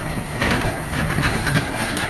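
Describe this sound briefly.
Pigeons cooing, with scattered sharp knocks.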